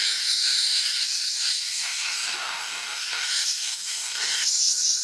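Dental air-water syringe spraying a steady hiss of air and water over a dog's teeth, rinsing off the polishing paste after the polish.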